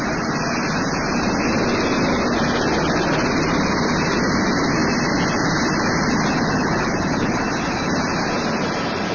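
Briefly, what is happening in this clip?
Medevac helicopter landing close by: its turbine engines and rotor wash make a loud, steady rush of noise.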